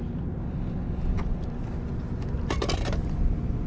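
Landing net being handled against oyster-shell rocks: a few sharp clicks, then a short rattling cluster of clicks about three seconds in, over a steady low rumble.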